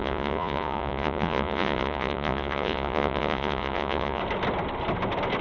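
Hailstones pelting a car's roof and windscreen, heard from inside the cabin: a loud, dense, continuous clatter of many small impacts.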